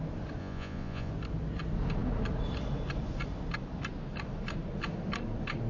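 Clock-like ticking, about three ticks a second and growing louder, over a low steady drone; both cut off suddenly near the end.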